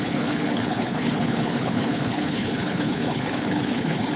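Steady, unchanging drone of idling engines with a constant low hum.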